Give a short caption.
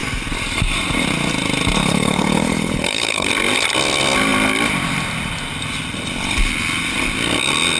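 Motocross bike engine revving up and down with the throttle as it is ridden hard, with wind rushing over a helmet-mounted camera's microphone.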